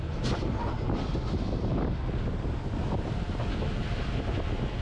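Narrow-gauge Bernese Oberland Railway train running along the track: a steady noise of wheels on rails with a few sharp clicks, the loudest about half a second in.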